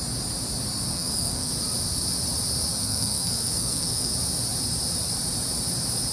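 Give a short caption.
Chorus of insects: a steady, high-pitched drone in several overlapping pitches.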